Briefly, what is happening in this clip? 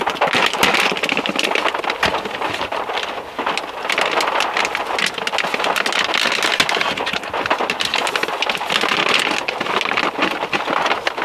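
Heavy rain pattering on the metal roof of a VW Beetle, heard from inside the car: a steady hiss of rain thick with sharp drop clicks, which comes in heavier spells.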